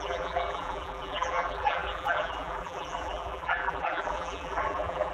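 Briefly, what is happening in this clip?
Many dogs at a boarding kennel barking and yelping together in a continuous, overlapping chorus.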